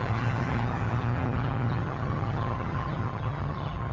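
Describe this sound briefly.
Outdoor street ambience.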